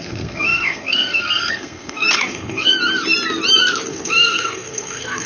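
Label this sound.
kitten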